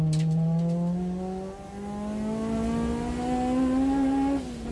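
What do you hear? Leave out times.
Honda Civic Type R engine heard from inside the cabin at speed on track, over steady road and tyre noise.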